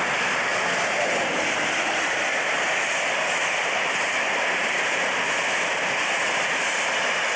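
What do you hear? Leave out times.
English Electric Class 50 diesel locomotive passing at speed with a passenger train.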